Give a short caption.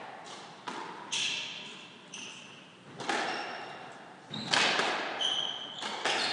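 Squash rally.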